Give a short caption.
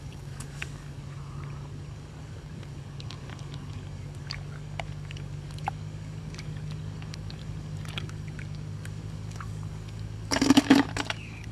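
Muddy water sloshing and pouring in three loud splashes, with small wet clicks between them over a steady low hum.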